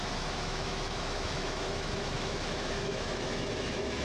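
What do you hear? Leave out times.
Chiltern Railways Mk3 coaches running through the station at speed, with a steady rumble of wheels on rail.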